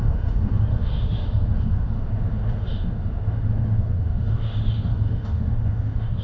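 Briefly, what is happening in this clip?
Electric commuter train running, heard from the front of the car: a steady low rumble of wheels on rail that eases off slightly as the train slows into a station.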